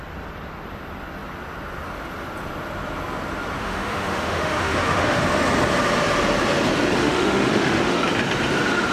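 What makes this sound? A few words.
train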